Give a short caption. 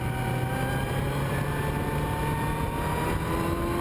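Onboard sound of a racing motorcycle's engine at full track pace, the revs climbing and cutting back again and again through gear changes and corners, with heavy wind rush over the microphone.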